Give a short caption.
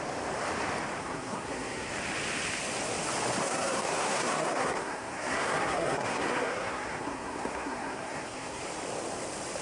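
Small sea waves breaking on a pebble beach.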